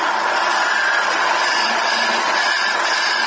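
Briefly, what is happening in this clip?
Wood lathe running while a hand-held gouge cuts a spinning wooden spindle: a steady scraping hiss of the tool shaving the wood over the machine's running noise.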